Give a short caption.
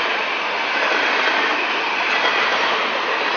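CSX freight train's high-sided cars rolling past close by: a steady rumble of steel wheels on rail, with a clickety-clack as the wheels cross rail joints.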